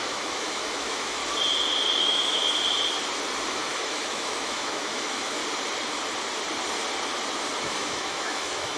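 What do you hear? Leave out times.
Electric multiple unit running over snow-covered track: a steady rushing noise.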